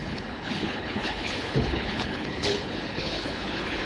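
Inside a Class 319 electric multiple unit on the move: a steady rumble of wheels on rail, with scattered light clicks and knocks.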